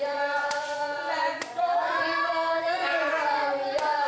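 A female voice singing unaccompanied, holding long notes that slide up and down without clear words. Two sharp clicks cut in under the singing, the first just under a second in and the second about a second later.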